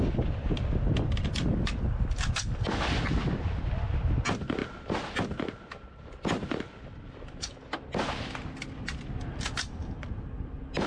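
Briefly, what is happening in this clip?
Rifle gunfire on a shooting range: sharp shots at irregular intervals, some close and some farther off along the firing line.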